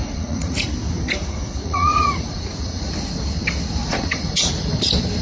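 A macaque gives one short, wavering squeaky call about one and a half seconds in. Near the end come three sharp clicks, the loudest sound here.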